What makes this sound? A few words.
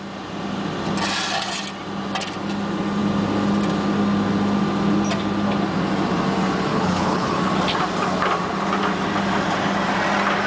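excavator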